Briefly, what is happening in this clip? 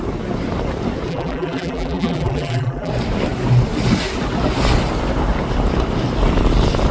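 Wind buffeting the microphone in uneven gusts over the wash of water around a boat.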